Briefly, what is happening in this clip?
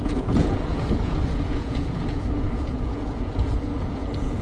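Steady low rumble of wind on the microphone and rolling noise during a bicycle ride, with a few faint clicks.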